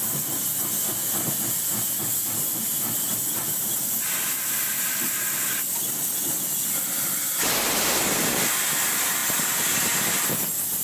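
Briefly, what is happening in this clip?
Steam locomotive PRR 643 heard from inside its cab while running: a loud, steady hiss of steam.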